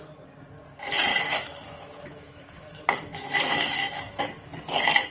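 A spoon stirring thick sweet rice in a clay pot, scraping against the pot in three short bouts.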